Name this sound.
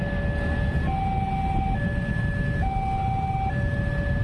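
crossing alarm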